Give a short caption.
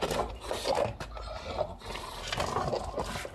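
English bulldog gnawing on the nose of a wooden skateboard deck, its teeth scraping and clicking irregularly on the wood and torn grip tape, mixed with the dog's heavy breathing.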